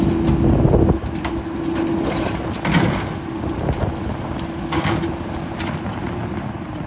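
Peterbilt garbage truck's diesel engine running with a steady hum, louder for about the first second. Knocks and clatter from plastic recycling bins being emptied into the split Heil rear loader's hopper and set down, the sharpest about three seconds in and another about five seconds in.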